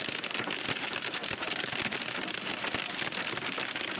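Heavy rain pelting the car's roof and windshield, heard from inside the cabin as a steady, dense crackle of drops.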